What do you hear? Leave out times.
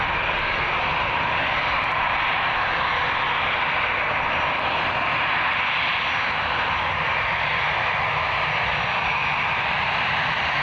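Twin jet engines of an American Airlines Airbus A320-family airliner running at taxi power as it taxis close by: a steady, loud rumble with a faint high whine.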